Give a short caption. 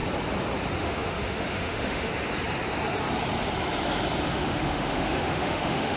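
Machine-made wave in a surf lagoon breaking and rushing, with whitewater washing up the lagoon's beach slope: a steady roar of rushing water.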